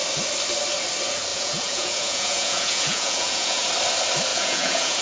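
Kitchen tap turned on and running steadily into a stainless steel saucepan, filling it with water: an even rush of water.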